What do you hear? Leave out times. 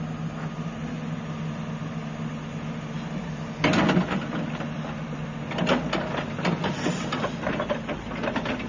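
JCB JS145 tracked excavator's diesel engine running steadily while the boom and bucket are worked.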